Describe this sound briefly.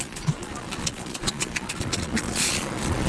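Wet squelching of a hand mixing rice into mutton curry on a steel platter, with quick wet clicks and smacks of eating, sped up to double speed.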